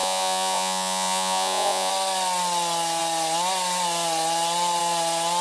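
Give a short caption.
Two-stroke chainsaw cutting into a palm trunk.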